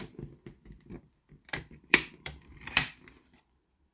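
A DVD being pried off the centre hub of a clear plastic disc tray. A few sharp plastic clicks and snaps, the loudest about two seconds in and another about a second later, as the disc comes free.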